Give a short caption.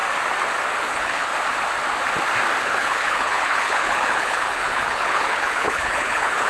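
Waterfall water rushing in a steady hiss, with a few faint knocks scattered through it.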